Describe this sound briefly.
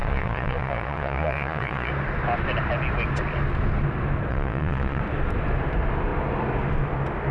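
ShinMaywa US-2 amphibian's four turboprops running as it taxis, a steady low propeller drone.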